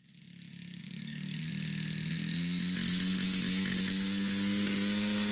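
The 61 cc two-stroke engine of a large radio-controlled P-51D Mustang model running steadily. It fades in over the first two seconds, and its pitch rises a little about two seconds in.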